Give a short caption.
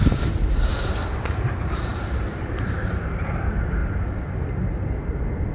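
Wind rumbling on a phone microphone outdoors while walking, with a few short knocks from footsteps and handling.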